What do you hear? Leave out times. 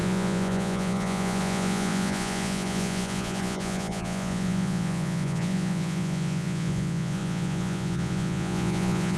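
Race car engine heard from inside the cockpit under hard driving, its note climbing steadily under throttle and falling or stepping abruptly several times as the driver lifts and changes gear.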